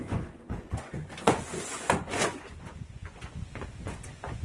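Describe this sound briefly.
Scattered knocks and clatter.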